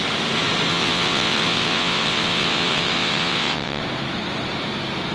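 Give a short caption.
Steady industrial machinery noise from a running rotary-drum carbonization furnace plant.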